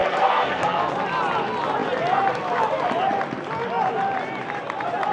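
Match sound at a football ground: several voices shouting and calling over one another from the pitch and stands.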